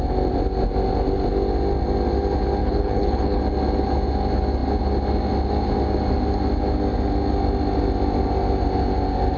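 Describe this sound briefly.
Motor scooter running at low cruising speed on the road, its motor note steady.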